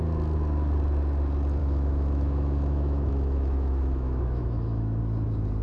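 Can-Am Ryker 900's three-cylinder Rotax engine running at a low, steady speed as the three-wheeler rolls slowly along, its pitch shifting slightly about four seconds in.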